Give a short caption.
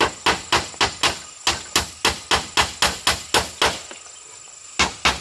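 A hammer driving nails into bamboo wall slats.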